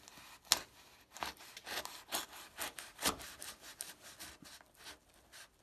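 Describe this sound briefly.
A knife cutting and scraping through the tape and cardboard of a Priority Mail flat rate box.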